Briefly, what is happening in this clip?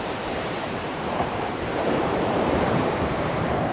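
Rough surf breaking and washing over a shingle beach, with strong wind buffeting the microphone.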